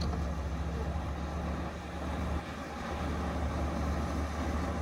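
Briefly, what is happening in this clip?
Heavy diesel earthmoving machinery running.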